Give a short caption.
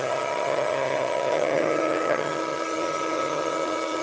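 CNC engraving machine cutting into a plastic plate: a steady whine from the spindle and servo motors with a hiss of cutting.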